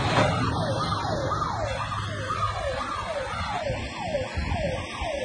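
A siren or alarm yelping in quick, evenly repeated falling sweeps, about two and a half a second, over a low rumble.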